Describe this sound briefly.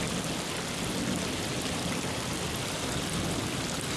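Heavy rain falling steadily during a thunderstorm.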